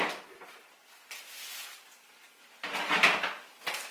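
Groceries being stowed in a lower kitchen cabinet: a short knock just after the start, a soft rustle, then a louder rustle of packaging about two and a half seconds in and another knock of the wooden cabinet door near the end.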